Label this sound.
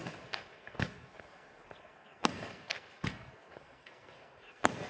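fireworks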